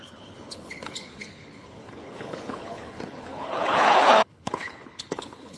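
Tennis rally on a hard court: sharp racket-on-ball hits and short shoe squeaks, then a crowd cheering that swells over about two seconds and cuts off abruptly about four seconds in, followed by a few more ball hits.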